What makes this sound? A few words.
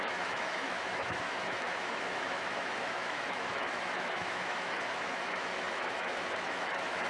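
aquarium filter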